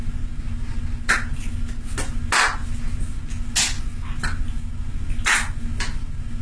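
Hands clapping and slapping together in a short irregular series of sharp smacks, about eight in all, the loudest about two and a half seconds in, over a steady low hum.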